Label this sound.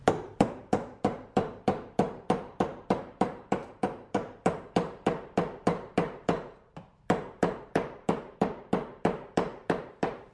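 hammer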